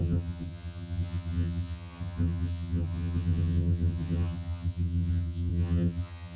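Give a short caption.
Water spraying from a garden hose nozzle onto a motorcycle, a steady hiss, under an uneven low rumble that rises and falls throughout.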